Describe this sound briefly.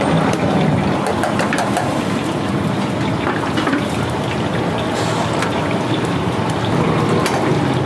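Busy noodle-shop kitchen at work: running tap water over a steady din, with frequent clatters and knocks of dishes and utensils.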